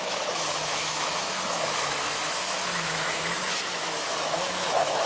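Concrete boom pump running steadily while pumping concrete through its end hose: a constant engine hum with a hiss over it.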